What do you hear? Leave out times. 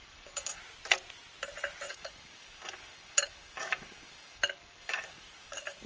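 Metal tongs clicking and tapping as lit charcoal briquettes are set one by one on the bottom of an upturned cast iron camp oven.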